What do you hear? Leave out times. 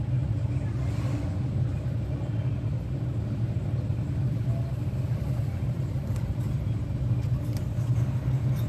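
Steady low background rumble.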